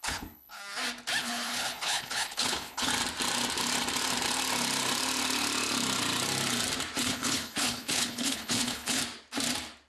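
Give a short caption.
Cordless combi drill driving a wood screw into a pine batten while left in hammer (percussion) mode, so it rattles as it turns.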